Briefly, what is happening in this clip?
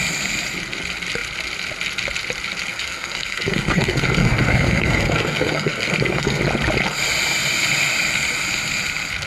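Scuba diver breathing underwater through a regulator.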